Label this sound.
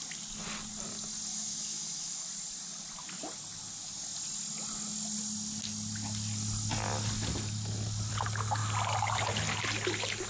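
water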